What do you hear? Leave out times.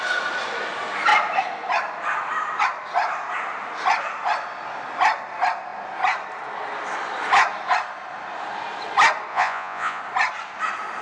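A dog barking and yipping repeatedly, short sharp barks in quick irregular runs, over a steady background hubbub.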